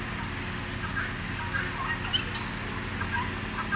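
Domestic turkeys and other fowl calling, short scattered calls with no steady rhythm, over a steady low hum.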